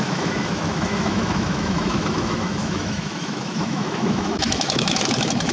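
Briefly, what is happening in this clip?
Heavy diesel engines of crawler excavators and a dump truck working in a shallow river.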